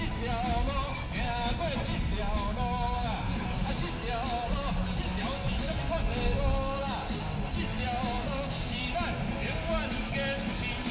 Opposed to nuclear power plant construction, Sony PCM D50 + Soundman OKM II